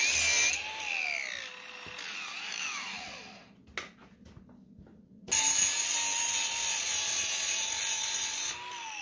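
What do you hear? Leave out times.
DeWalt angle grinder biting into steel. Its whine sags and recovers in pitch as the wheel loads up.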